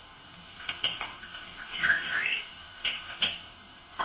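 Steady recording hiss with a few short, faint rustling and scratching sounds, about a second apart.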